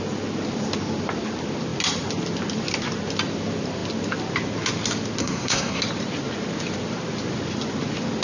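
Scattered, irregular sharp clicks and ticks, most of them bunched between about one and a half and five and a half seconds in, over a steady faint outdoor hiss.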